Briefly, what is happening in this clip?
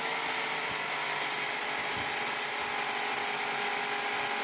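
Electric rotary car polisher running at full speed with an 8-inch airway buffing pad worked against an aluminum truck rim.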